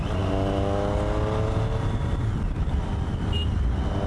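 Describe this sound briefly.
Triumph Street Triple's three-cylinder engine accelerating hard up through the gears, its pitch climbing again and again and dropping at each shift, with wind rush underneath.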